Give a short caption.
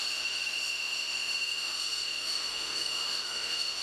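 F-16 fighter's Pratt & Whitney F100 turbofan at taxi idle: a steady high-pitched turbine whine over a constant rushing jet noise.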